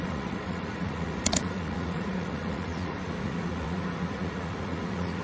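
Steady background hiss with a low hum underneath, and one short click about one and a half seconds in.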